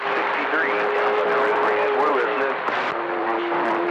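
CB radio receiver on channel 28 (27.285 MHz) picking up a weak, noisy over-the-air signal after a brief silent break: loud static hiss with a steady low tone, and faint garbled voices beneath it. The tone drops slightly in pitch a little after three seconds in.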